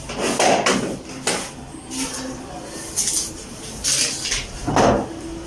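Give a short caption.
A long-handled broom sweeping a tiled floor: scattered bristle swishes.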